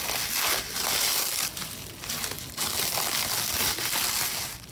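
Plastic wrapping being crinkled and pulled apart by hand in irregular bursts as a layer of packed jewelry is unwrapped.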